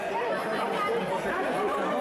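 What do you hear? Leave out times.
Crowd chatter in a large hall: many overlapping voices of spectators and coaches talking and calling at once.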